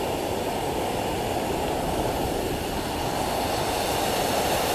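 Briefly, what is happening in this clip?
Water pouring over a dam: a steady, even rush of falling water.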